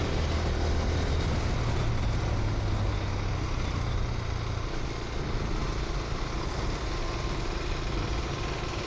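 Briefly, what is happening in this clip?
Steady low rumble of wind and engine while riding a motorcycle on the road, broken by horn beeps.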